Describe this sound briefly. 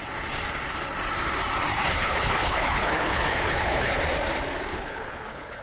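Jet airliner flying overhead.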